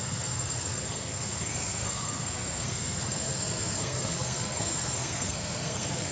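Steady low engine rumble, like vehicle traffic, with a thin high steady tone on top.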